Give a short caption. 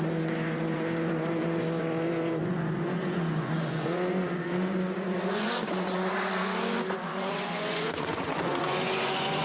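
Lancia Delta HF Integrale EVO Proto's 500 hp turbocharged 2.0-litre four-cylinder engine driven hard, its pitch climbing through each gear and dropping at quick sequential-gearbox shifts, again and again.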